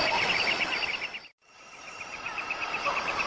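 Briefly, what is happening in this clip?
Insects chirping in rapid, steady trains of pulses, with scattered short lower chirps among them.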